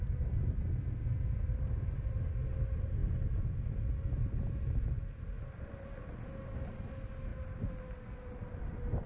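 Electric skateboard's direct-drive motors whining at a steady pitch while riding, under heavy wind buffeting on the microphone. The wind rumble eases about five seconds in, and the whine sinks slightly in pitch near the end as the board slows.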